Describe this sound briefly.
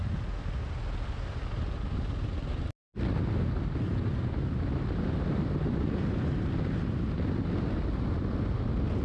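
Steady wind rush on the microphone of a Kawasaki KLR 650 riding at speed, mixed with the motorcycle's engine and road noise.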